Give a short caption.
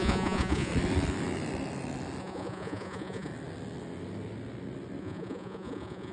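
A pack of small motorcycles revving and pulling away together, many engines at once.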